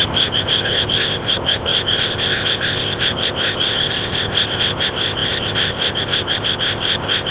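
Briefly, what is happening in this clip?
A dense chorus of many frogs calling from a flooded rice paddy, a continuous mass of fast, pulsed croaks without let-up.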